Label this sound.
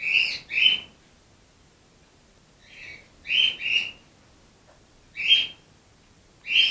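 flying-fox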